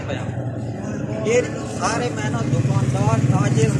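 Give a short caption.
Men's voices talking.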